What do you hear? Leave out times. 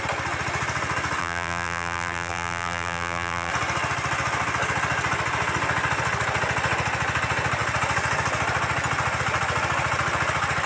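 Walk-behind power tiller's single-cylinder diesel engine running steadily under load while its rotary tines till the soil.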